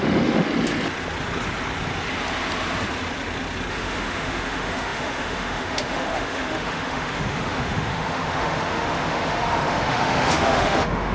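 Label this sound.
traffic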